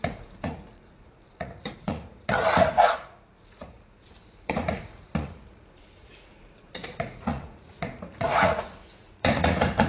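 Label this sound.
spoon and pan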